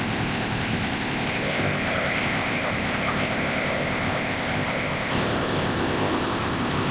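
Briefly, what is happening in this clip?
Swollen mountain stream in spate, muddy white water rushing over large boulders: a loud, steady rush of water heard from directly above the torrent.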